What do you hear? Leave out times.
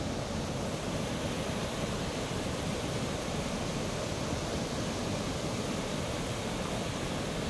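Waterfall cascading over rocks into a rocky creek.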